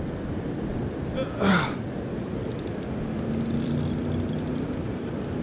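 An angler's sharp, hard exhale about one and a half seconds in, from the strain of fighting a heavy catfish, over a steady rush of river and wind noise. The spinning reel ticks faintly and rapidly as it is cranked, around three and a half to four and a half seconds in.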